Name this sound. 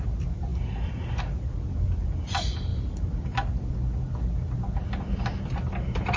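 plastic handling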